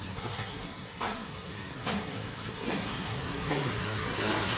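An engine running with a steady low hum, with a sharp clank roughly every second, growing louder in the second half.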